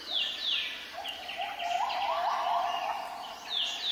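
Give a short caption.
Zebra finches calling with repeated short, falling chirps, the courtship calls of a caged pair.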